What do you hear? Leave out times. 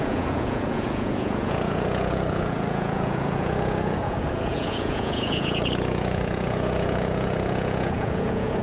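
Go-kart engine running on the track.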